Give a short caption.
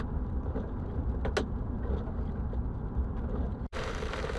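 Car driving at road speed, its tyre and engine noise heard from inside the cabin, with scattered sharp ticks on the windshield.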